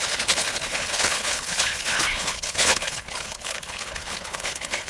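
Paper takeaway bag rustling and crinkling as hands open it and rummage inside.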